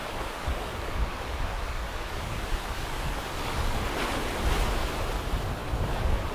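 Ocean surf washing steadily while wind buffets the microphone, a continuous low rumble and hiss that swells slightly about three and a half to four and a half seconds in.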